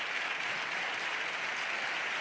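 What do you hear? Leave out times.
Members of parliament applauding in a large chamber, greeting the proclamation of a newly elected Speaker. The clapping swells at once and holds even.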